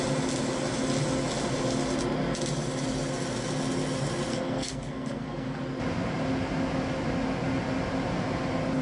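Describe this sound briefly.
Flux-cored arc welding with CO2 shielding gas on a vertical joint: the arc crackles and hisses steadily over a steady hum.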